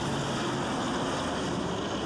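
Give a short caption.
C-2 Greyhound carrier transport landing.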